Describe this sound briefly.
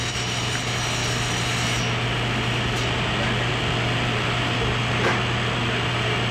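Rough, hissy audio track of an old Sony skip-field videotape playing back, over a steady low hum, with a few clicks.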